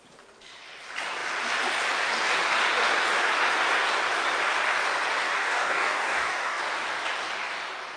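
Audience applauding: the clapping builds about half a second in, holds steady, then fades away near the end.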